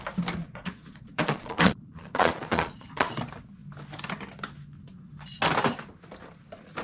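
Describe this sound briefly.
Merchandise being cleared off store shelving: a run of irregular thunks, knocks and short scrapes, some much louder than others.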